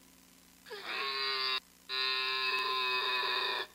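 Recorded animal call played through a phone's small speaker: two long, steady calls, the second nearly twice as long as the first, with a short break between.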